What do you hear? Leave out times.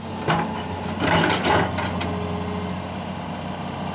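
Hydraulic excavator's diesel engine running steadily.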